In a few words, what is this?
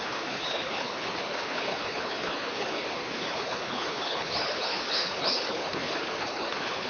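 rain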